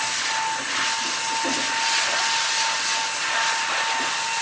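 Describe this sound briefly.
Steady hiss and high whine of an electric blower motor running without a break.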